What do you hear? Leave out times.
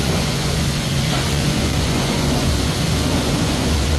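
A pressure washer running in a car-wash bay: a loud, steady hiss of spray over a low machine hum.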